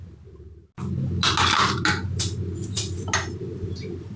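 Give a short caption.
Metal spoon clinking and scraping against a glass bowl and the mixer jar as thick chutney is scooped out: a few sharp clinks.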